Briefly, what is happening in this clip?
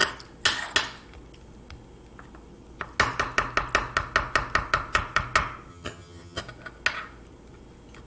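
Metal spoons chopping and scraping ice cream and mix-ins on an end-grain wooden cutting board: a few scattered knocks.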